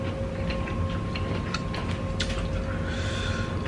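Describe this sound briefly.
Close-miked eating sounds: a person chewing corn on the cob.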